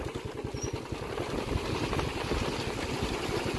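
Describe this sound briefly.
An engine running steadily with a rapid, even throb.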